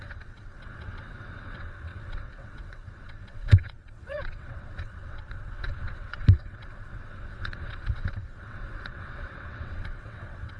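Wide freeride skis sliding through deep powder snow, with wind rushing over the camera microphone. Two heavy thumps come about three and a half and six and a half seconds in.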